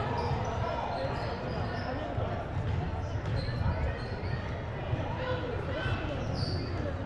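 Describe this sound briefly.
Chatter of many voices in a large gym during a break in play, with a basketball bouncing now and then on the hardwood floor.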